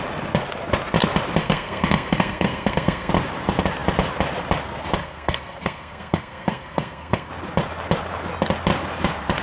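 Display fireworks firing a fanned barrage of comets: a rapid string of sharp reports, several a second at first, then more spaced out, stopping shortly before the end.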